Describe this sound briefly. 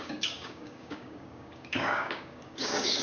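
Close-miked eating of spicy jajang ramen.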